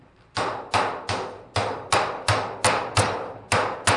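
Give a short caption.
Hammer blows on a sheet-metal panel, beating a folded edge flat.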